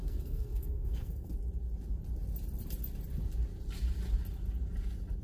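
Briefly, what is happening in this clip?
Cabin noise of a vehicle driving slowly down a rutted dirt road: a steady low rumble from the tyres and suspension, with light rattles and jangling over the bumps.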